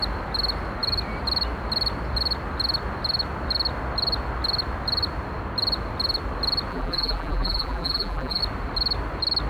Cetatuia Park, Klausenburg, Rumänien - Cluj, Cetatuia, evening crickets
At the cetatuia hill. The sounds of local crickets in the evening.
international city scapes - field recordings and social ambiences